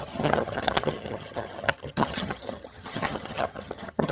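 A sheet of copy paper being folded and pressed by hand, giving quick, irregular crinkles and rustles as the creases are worked in.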